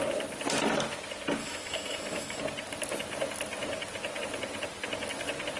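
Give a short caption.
Small bench mill running with a drill bit cutting into a metal block: a faint steady machine hum with a fast fine chatter, broken a few times by short sharp squeaks and clicks from the cut.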